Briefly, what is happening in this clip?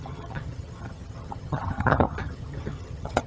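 A small cardboard box being opened and its packaging unpacked by hand: stretches of rubbing and sliding of cardboard and paper, broken by many sharp clicks and taps.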